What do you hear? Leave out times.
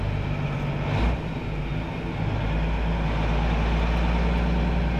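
Straight-piped Caterpillar 3406 inline-six diesel of a Kenworth W900, heard inside the cab as the truck pulls away.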